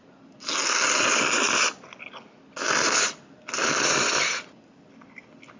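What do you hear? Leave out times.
Eating spicy ramen: several long slurps of noodles.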